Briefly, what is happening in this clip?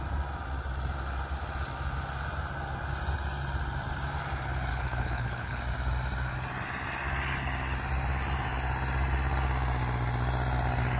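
Mahindra Novo 655 4WD tractor's diesel engine running with a steady low drone.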